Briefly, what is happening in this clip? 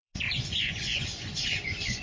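Purple martin nestlings begging at the nest gourd.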